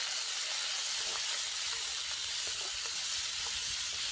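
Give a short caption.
Aromatics (shallot, chili, lime leaves and green onion) sizzling in hot oil in a hammered wok while a wooden spatula stirs and scrapes them, with small clicks of the spatula on the pan.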